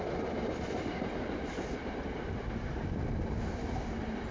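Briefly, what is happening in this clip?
SEPTA push-pull commuter train's passenger coaches rolling slowly past close by, wheels clattering on the rails, with a few short high squeaks.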